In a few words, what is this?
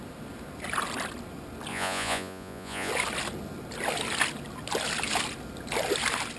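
pool water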